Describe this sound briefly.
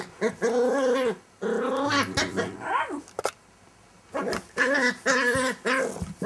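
Welsh Terrier puppy growling in a string of short bouts while playing.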